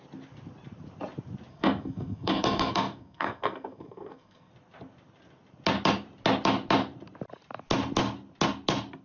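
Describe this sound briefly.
Hammer knocking a wooden rail down onto the ends of upright wooden slats to seat the joints: runs of quick, sharp knocks with short pauses between them.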